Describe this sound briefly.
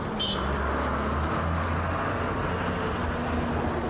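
Street traffic.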